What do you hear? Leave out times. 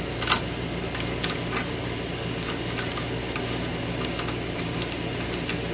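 A thread tap being turned by hand in a T-handle tap wrench to cut threads in a hole in a steel block.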